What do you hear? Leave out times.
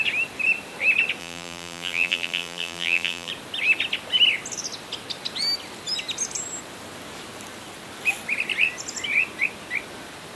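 Small birds chirping and twittering continuously in quick high runs.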